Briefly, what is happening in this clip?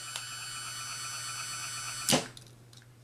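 A small DC gear motor runs with a steady whine, is stopped, and is started again. Each start and stop comes with a sharp contactor clack.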